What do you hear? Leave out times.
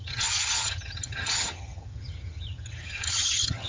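Fishing reel clicking in bursts while a hooked carp is being played.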